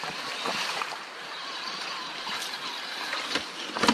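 Two RC rock crawler trucks, a Traxxas TRX-4 Sport and a Red Cat Everest Pro Gen 7, driving over rock, their small electric motors and gears whirring with a faint whine that wavers with the throttle, over a steady rush of creek water, with a few light clicks.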